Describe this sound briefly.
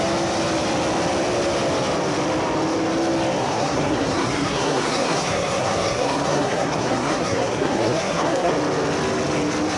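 A field of open-wheel USAC Silver Crown race cars running on a dirt oval. Several loud engines overlap, their pitch rising and falling as the cars come off the throttle into the turns and get back on it down the straights.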